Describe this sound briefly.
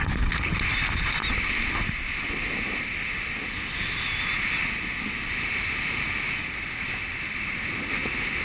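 Skis sliding and scraping over packed snow at speed, with air rushing over the camera's microphone.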